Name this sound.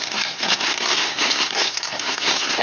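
hand saw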